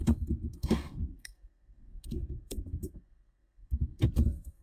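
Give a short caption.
Computer keyboard typing: about four short runs of key clicks with brief pauses between them.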